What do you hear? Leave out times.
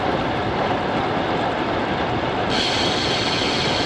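Steady rush of wind over a bike-mounted GoPro's microphone, mixed with road-bike tyres rolling on asphalt at speed.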